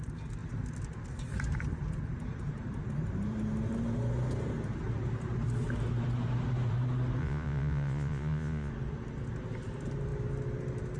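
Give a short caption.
A car engine pulling under acceleration, heard from inside a car's cabin over steady road rumble.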